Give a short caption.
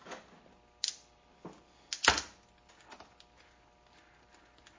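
Metal clinking from a Polaris Trail Boss transmission gear shaft, its gears and ball bearing being handled by hand.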